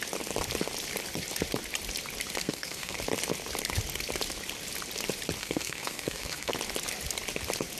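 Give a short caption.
Steady rainfall, with many separate raindrops ticking sharply against a surface over a continuous hiss.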